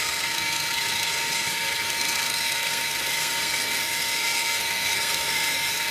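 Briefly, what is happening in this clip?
Electric parking-brake actuator motor on a Toyota RAV4 rear brake caliper running with a steady whine.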